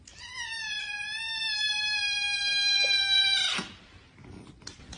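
Kitten giving one long meow of about three and a half seconds, held at an almost steady pitch that drifts slightly lower before it stops suddenly.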